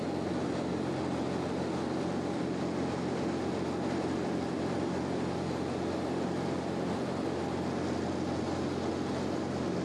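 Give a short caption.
Propeller aircraft's engine droning steadily in flight, heard from inside the cabin: a constant low hum over a wide rush of air noise.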